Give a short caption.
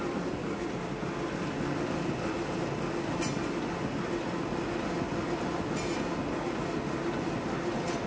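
Power forging hammer and forge-shop machinery running with a loud, steady, rhythmic clatter.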